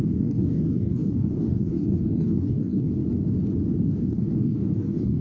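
Steady, loud cabin noise of a Boeing 737-800 climbing after takeoff: the CFM56-7B turbofans and the airflow heard from inside the cabin as an even rumble, with most of its weight low down.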